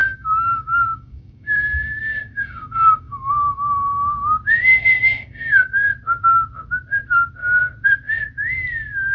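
A boy lip-whistling a Christmas tune: one clear pitch stepping and sliding between held notes, with short breaks between phrases.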